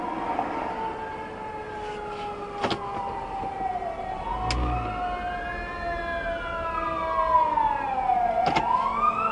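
Fire truck siren wailing in slow sweeps, its pitch falling, then rising and falling again over a few seconds each, over a steadier tone, with a few sharp clicks.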